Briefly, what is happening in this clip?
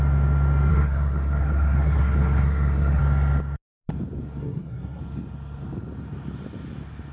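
Jet engines of an Airbus A319 rolling along the runway.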